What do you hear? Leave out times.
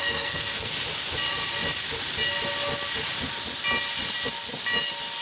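Replica 1860s-style 4-4-0 American-type steam locomotive working hard, with a loud steam hiss over its exhaust beat and a bell ringing at a steady pace.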